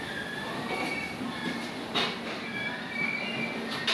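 LHB passenger coaches rolling past as the express pulls into the platform: a steady rumble of wheels on rail with squealing high tones that come and go. Two sharp knocks sound, one about two seconds in and one near the end.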